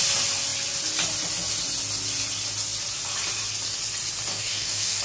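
Pieces of hilsa frying in hot mustard oil in a steel wok: a steady sizzle.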